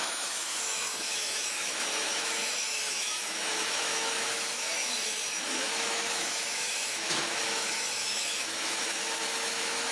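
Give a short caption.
Electric angle grinder working sheet steel: a steady harsh grinding hiss over a motor whine that sags and recovers several times as the metal is pressed to the disc.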